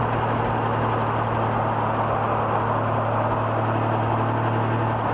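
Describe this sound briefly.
Honda Gold Wing GL1500's flat-six engine running at road speed under heavy wind and road rush.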